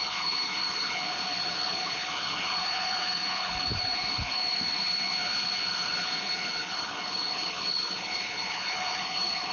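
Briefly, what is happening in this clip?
Vacuum cleaner running steadily, a high whine over a rush of suction air, its nozzle worked over a cat's fur.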